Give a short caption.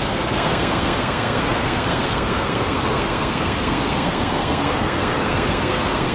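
Tall mountain waterfall.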